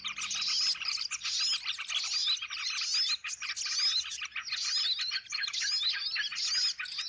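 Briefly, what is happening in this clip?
Dense, continuous chorus of many small songbirds chirping and twittering over one another, a bird-lure (pikat) track meant to draw small birds in, mixing bulbul calls such as yellow-vented bulbul (trucuk) and sooty-headed bulbul (kutilang).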